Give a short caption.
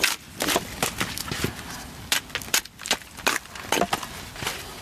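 Short-handled axe chopping into an upright green log on a chopping block: a long series of sharp chops at an irregular pace, sometimes two or three in quick succession, as slabs of wood are hewn off its side.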